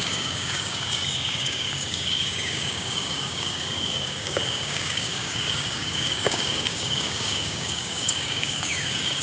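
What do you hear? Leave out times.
Outdoor ambience: a steady high-pitched insect drone over a low steady rumble.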